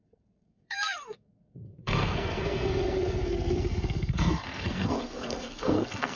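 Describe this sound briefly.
Red fox giving high, whining screams, three calls that each rise and fall, the last short and dropping steeply.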